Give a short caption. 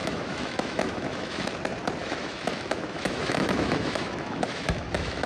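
Fireworks going off: dense, rapid crackling and popping.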